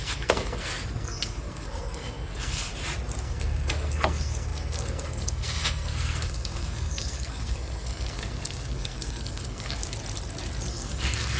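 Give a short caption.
Egg-and-breadcrumb-coated baguette frying in oil in a pan on a portable gas stove: a soft sizzle with scattered crackles and pops over a low steady rumble.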